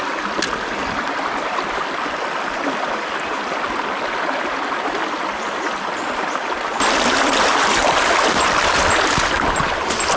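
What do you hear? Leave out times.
Creek water trickling steadily.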